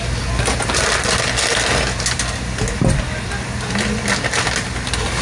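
Plastic ramyeon packets crinkling and rustling in sharp, irregular crackles as they are handled and shaken out, over a steady low hum.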